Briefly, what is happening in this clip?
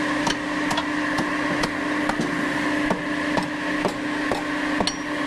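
Japa 700 firewood processor running steadily, driven through its PTO shaft by an electric three-phase power pack, with a constant hum.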